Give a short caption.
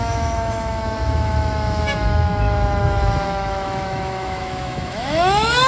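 Fire engine siren wailing in long slow sweeps.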